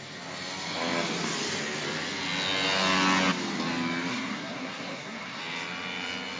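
Racing snowmobile engines at high revs, climbing in pitch and loudness to a peak about three seconds in, then dropping away.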